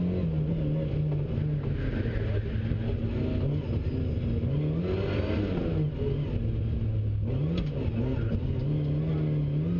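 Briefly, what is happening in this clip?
Lada rally car's four-cylinder engine heard from inside the stripped, caged cabin, revving up and down repeatedly.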